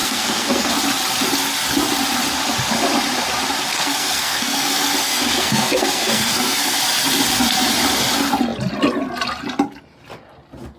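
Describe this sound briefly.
Bathroom sink faucet running steadily into the basin.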